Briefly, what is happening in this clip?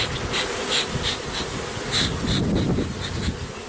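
A mass of honeybees buzzing steadily in one continuous drone as a freshly cut-out colony settles onto and into its new hive box.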